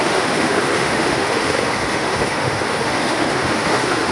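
Steady splashing and churning of water from a mass of milkfish thrashing in a seine net drawn through shallow pond water.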